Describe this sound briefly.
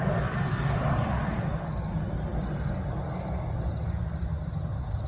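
Jet airliner engines rumbling as the planes fly past. Later, a jet passes low overhead and its engine whine slides down in pitch as it goes by.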